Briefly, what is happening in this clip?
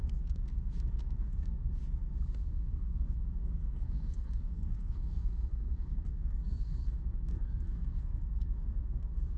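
A steady low rumble, with faint scattered soft clicks from puppies suckling.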